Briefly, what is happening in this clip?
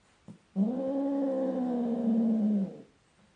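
Domestic cats mating: two long, low, drawn-out yowls.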